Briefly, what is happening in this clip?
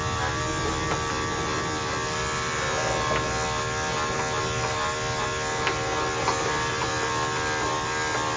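Electric dog-grooming clippers running steadily with a buzzing hum as a matted coat is shaved down.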